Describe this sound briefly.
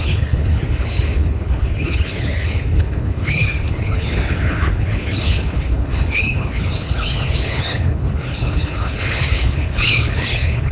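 Wild birds calling.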